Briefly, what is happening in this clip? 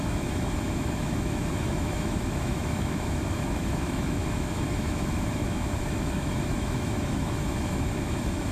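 Steady rush of wind and jet engine noise heard from a camera mounted on the underside of a Blue Angels F/A-18 Hornet in formation flight.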